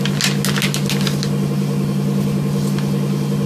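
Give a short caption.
Steady low mechanical hum.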